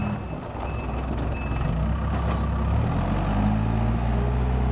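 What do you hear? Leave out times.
Carelift telehandler's Cummins diesel engine running under load, its pitch rising and falling as the machine drives and works its boom.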